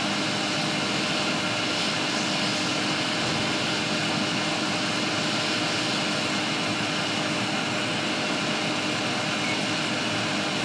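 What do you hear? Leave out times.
Hot air rework station blowing over a MacBook logic board while the backlight IC and nearby resistors are desoldered.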